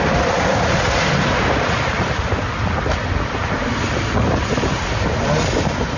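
Steady low rumble of a modified 2006 Mitsubishi Lancer Evolution IX MR on the move, heard from inside the cabin: its turbocharged 2.0-litre 4G63 engine mixed with road and wind noise.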